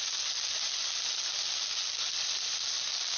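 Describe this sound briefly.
Chickpeas and sliced red onion sizzling in oil in a frying pan.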